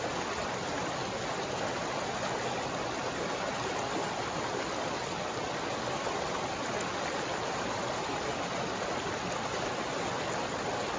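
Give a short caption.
A small rocky mountain stream running over little cascades: a steady, even rush of water.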